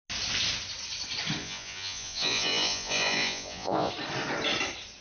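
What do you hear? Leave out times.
A puppy and a kitten scuffling on a laminate floor: paws and claws scraping and tapping.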